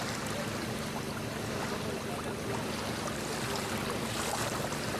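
An engine running steadily at low revs, a low even hum, with a single short knock near the end.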